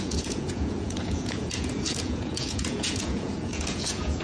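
Moluccan cockatoo's claws clicking and tapping on a granite countertop as it walks and hops, in irregular sharp clicks a few times a second.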